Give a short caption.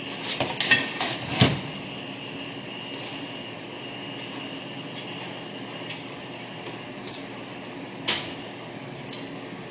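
Metal clinks and knocks as a differential carrier with an ARB air locker is wiggled down into a front differential housing with a small screwdriver.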